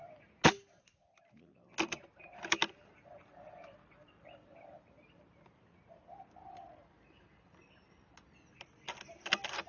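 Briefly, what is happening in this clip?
Converted CO2-to-PCP Armscor air rifle firing.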